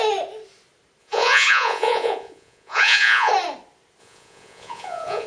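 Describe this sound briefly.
Toddlers laughing and squealing with delight in four high-pitched bursts, the last one quieter.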